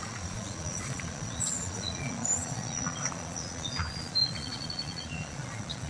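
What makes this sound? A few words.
ambience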